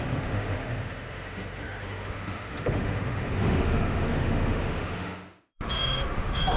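Truck engine sound for a toy cargo truck being pushed along, running steadily and fading out about five and a half seconds in. A short chiming sound follows near the end.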